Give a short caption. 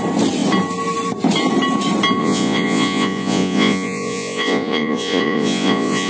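Santali dance drumming: quick, dense drum strokes with a held high tone above them that breaks off and comes back several times.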